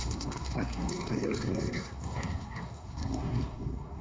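Dogs playing, with faint whimpers.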